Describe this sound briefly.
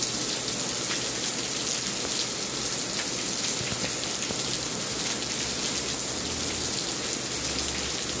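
Heavy rain falling steadily on a wet paved street, an even hiss.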